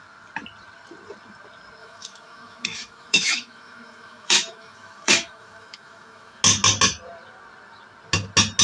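Metal slotted spoon knocking and scraping against a cooking pot while stirring a wet spinach and lamb curry: scattered sharp clicks, then a quick run of knocks near the end.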